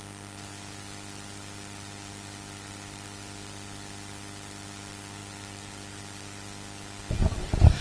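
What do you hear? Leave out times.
Steady electrical mains hum with a faint hiss on the audio line: a low hum with several fixed higher overtones and no other change.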